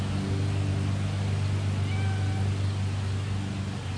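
A short, faint animal call lasting about half a second, about two seconds in, heard over a steady low hum.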